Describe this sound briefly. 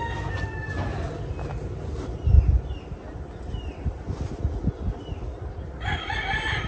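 Two faint rooster crows.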